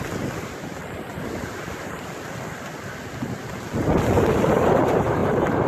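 Hurricane-force wind and driving rain at the height of a hurricane, with wind noise on the microphone. A strong gust comes in about halfway through and the noise gets much louder.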